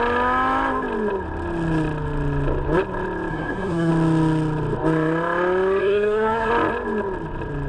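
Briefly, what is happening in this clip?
Audi R8 exhaust heard close to the tailpipe under hard acceleration.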